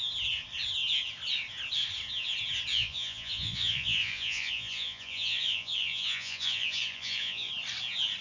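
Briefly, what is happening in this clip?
A flock of purple martins calling together around their nesting houses: a dense, continuous chatter of many short, overlapping falling chirps.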